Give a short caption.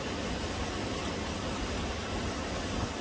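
Shallow creek water rushing and splashing over small rapids between rocks: a steady, unbroken rush.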